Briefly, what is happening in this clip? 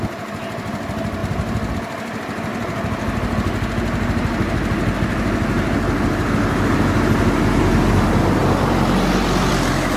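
Highway traffic passing close.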